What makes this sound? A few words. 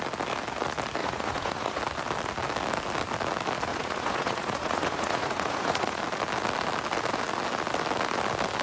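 rain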